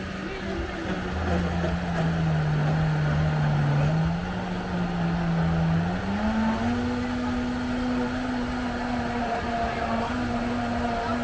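A motor hums steadily over crowd noise. Its pitch sags a little, then steps up about halfway through and holds there.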